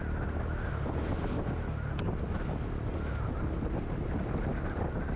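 Wind buffeting the microphone on a moving scooter, over the steady running of its small engine and tyre noise on the road. The sound cuts off abruptly near the end.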